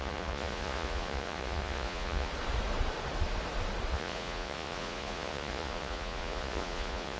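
Rushing river water running over rocky riffles, a steady hiss. A low rumble sits under it for the first four seconds or so, then stops.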